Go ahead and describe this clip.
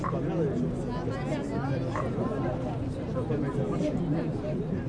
Soundscapes > Urban
250714 22h23 Albi Place du petit poulain - Firework
Subject : Recording the 23:00 fireworks in Albi from Place du petit poulain. Here a long form recording limiter applied. Date YMD : 2025 July 14 Location : Place du petit poulain Albi 81000 Tarn Occitanie France. Sennheiser MKE600 with stock windcover P48, no filter L. Superlux ECM 999 R (with foam windcover). Weather : clear sky, a little wind during the day but I felt none while recording. Processing : Trimmed and about 17db of limiter in Audacity Notes : Sadly, the fireworks were both from the other side of the river, and from the train bridge west. So I set my MKE600 pointing in between the two... 95% were across the river so it was kind of under-used. Around 120 people Tips : Expect a little over 40db of difference between people talking ambience, and the fireworks 150m away.
Sennheiser, 81000, firework, Dual-mic, Superlux, fireworks, Outdoor, Dual-mono, explosion, Omni, 2025, 14, juillet, 14-juillet, MKE600, Tascam, fire-work, Shotgun, rocket, Occitanie, tarn, Albi, FR-AV2, july, ECM999, France, City